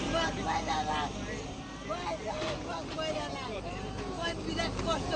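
Several people talking and calling out at once over the steady hum of a JCB backhoe loader's engine running.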